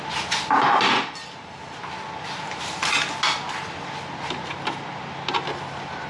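Food steamer tray being handled as pork rolls are set on it: a short clatter about half a second in, then a few light clicks and taps, over a low steady hum.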